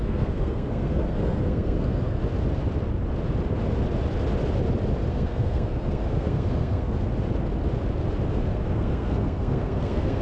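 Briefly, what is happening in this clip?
Steady low rumble of a car on the move: road and wind noise on the microphone, even throughout with no distinct events.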